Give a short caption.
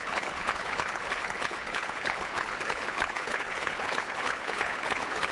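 Large theatre audience applauding steadily, a dense, even wash of many hands clapping.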